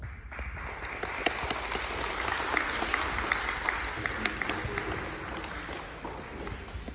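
Audience applauding, rising about half a second in and tapering off near the end, with a few sharp single claps standing out.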